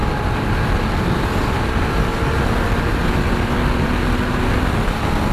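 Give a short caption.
Kawasaki Z900 inline-four engine pulling at highway speed in top gear.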